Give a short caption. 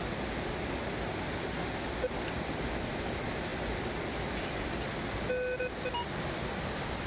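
Steady rush of stream water at a waterfall, with a Minelab Vanquish metal detector beeping as its coil sweeps the stream bed.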